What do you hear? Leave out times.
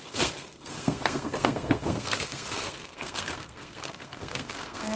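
Plastic and paper shopping bags rustling and crinkling as they are handled and pulled open, with irregular crackles throughout.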